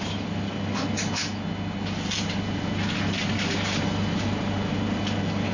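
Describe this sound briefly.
Roslagsbanan X10p electric train standing at a platform with a steady low hum, broken by two short hisses of air.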